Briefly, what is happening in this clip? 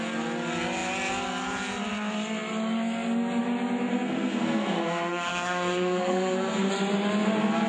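Racing VW Gol hatchbacks running hard past on track, their engines revving up and dropping back through gear changes. Several engines overlap and rise and fall in pitch throughout.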